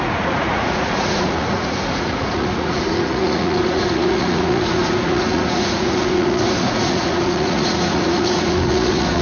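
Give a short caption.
Steady road traffic: motor vehicles passing on a busy road.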